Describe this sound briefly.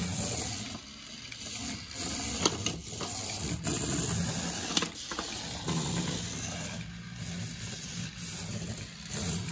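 Small radio-controlled combat-robot model driving on a hard tabletop, its little electric drive motors whirring in repeated bursts as it starts, stops and turns, with scattered clicks and knocks from its plastic parts.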